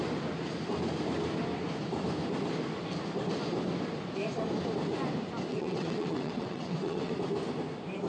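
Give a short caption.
A train running past.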